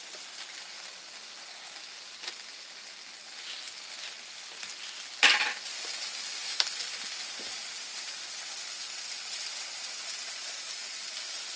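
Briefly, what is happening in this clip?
Beef sizzling as it grills: a steady hiss, broken by a few sharp knocks.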